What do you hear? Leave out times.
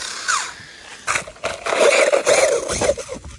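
RC off-road truggy driving over dirt and gravel in bursts: the motor and gears whine up and down with the throttle, and the tyres scrabble and knock over the ground.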